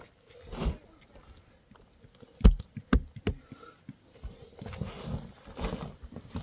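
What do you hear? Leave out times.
Bare hands scraping and patting loose earth over a stone mound, in repeated short swishes.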